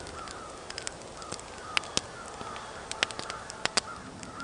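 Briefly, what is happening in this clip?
Wood campfire crackling, with sharp pops scattered throughout. Behind it, a bird calls over and over in short runs of notes.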